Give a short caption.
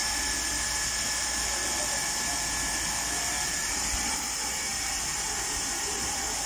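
Handheld electric water spray machine running continuously, a steady hiss of fine mist spray over a faint, even motor whine.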